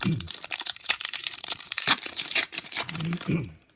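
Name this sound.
booster pack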